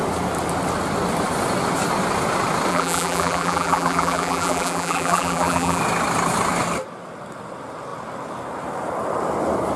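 Large coach buses running: engine and road noise from a bus moving close by. About two-thirds in, a sudden cut drops it. The noise then builds again as another coach approaches.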